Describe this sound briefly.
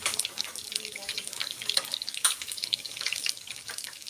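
Battered pipefish deep-frying in hot oil in a pan.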